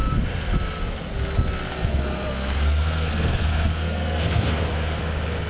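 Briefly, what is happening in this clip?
John Deere compact wheel loader's engine running.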